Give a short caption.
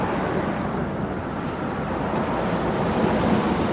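Street traffic.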